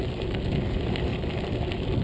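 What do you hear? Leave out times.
Montague Paratrooper Pro folding mountain bike rolling along a gravel trail: a steady crunching rumble of tyres on gravel, with a few sharp clicks and rattles from the bike over bumps.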